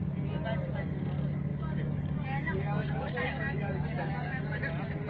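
Steady low engine drone of a moving tour bus heard from inside the cabin, with passengers chatting indistinctly over it.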